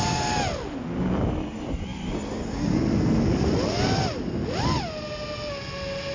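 FPV racing quadcopter's electric motors whining, heard from the onboard camera with wind rushing over it. The pitch drops as the throttle is cut about half a second in, rises and falls sharply with a quick throttle punch around four and a half seconds in, then settles to a steady whine.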